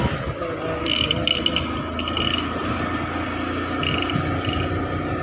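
A two-wheeler's engine and road noise while riding, heard from the pillion seat. There are two spells of rapid rattling clicks, one about a second in and another about four seconds in.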